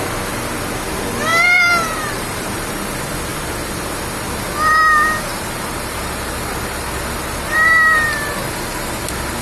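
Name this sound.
cat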